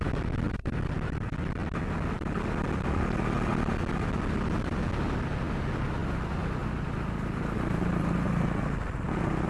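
KTM RC 390's single-cylinder engine running at a steady cruise, mixed with wind rushing on the microphone. The engine's low note grows a little stronger near the end.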